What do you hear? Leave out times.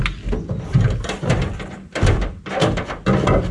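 Irregular clicks, taps and knocks of hands working fan wiring behind a truck grille, tucking the wires up out of sight against the body panels.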